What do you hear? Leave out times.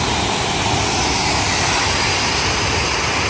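Waterfall in heavy flow after recent rain: a steady, even rush of falling water, really powerful.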